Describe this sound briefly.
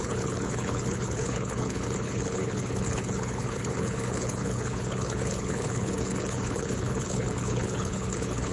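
Sliced beef and napa cabbage simmering in sauce in a frying pan, bubbling steadily, with a steady low hum underneath.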